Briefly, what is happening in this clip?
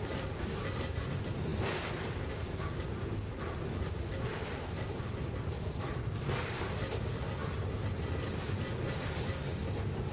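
Pic du Jer funicular car running on its rails: a steady low rumble of the wheels, with clicks over the rail joints and a few brief high wheel squeals.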